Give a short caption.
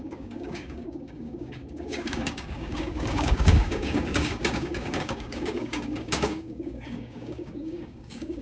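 Racing pigeons cooing in a loft.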